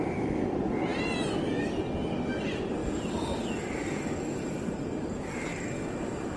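Steady rumble of a large outdoor crowd and distant jet aircraft. A high, wavering squeal rises about a second in, and a few fainter high calls follow.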